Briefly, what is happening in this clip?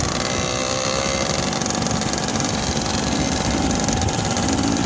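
Small dirt bike engine running, its pitch rising and falling with the throttle.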